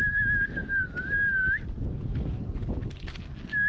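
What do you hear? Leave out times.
A person whistling a few wavering notes: one long held note.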